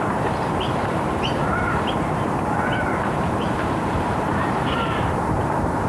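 Birds giving short, repeated calls, several each second, over a steady wash of background noise.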